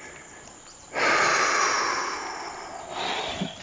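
A man's heavy, out-of-breath exhale: a long breathy sigh starting about a second in and fading away, then a shorter breath with a brief grunt near the end, over a steady high hiss.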